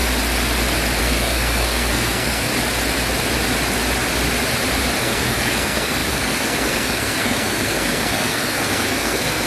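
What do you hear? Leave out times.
Shallow stream water rushing and rippling over rocks and stepping stones, a steady hiss.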